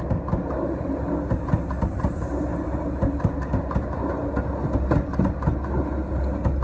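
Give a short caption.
Steam-hauled passenger train approaching and passing, growing steadily louder.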